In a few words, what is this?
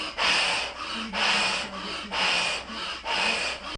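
balloon inflating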